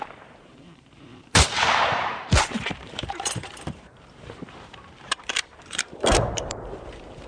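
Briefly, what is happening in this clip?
Rifle gunfire in a battle scene.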